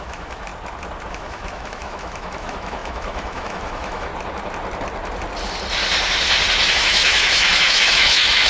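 Steam locomotive D51 200 (a JNR Class D51 2-8-2) working hard under steam, its quick, even exhaust beats and hiss growing steadily louder. About halfway through the sound turns much louder and brighter.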